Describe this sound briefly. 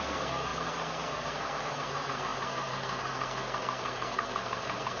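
An engine running steadily at idle, a low even hum with a faint regular ticking.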